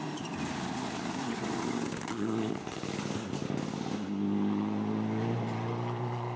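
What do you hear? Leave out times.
Rally cars at speed on a gravel stage, one after another: engines revving hard and changing gear, with tyre and gravel noise.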